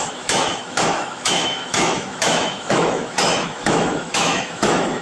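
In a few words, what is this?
forging hammer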